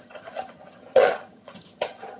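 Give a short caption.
Kitchen clatter from handling dishes and utensils at a counter.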